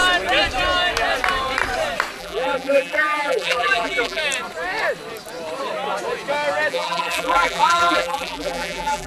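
Players' voices carrying across an open field: overlapping chatter and calls from several people, with three short sharp slaps between about one and two seconds in.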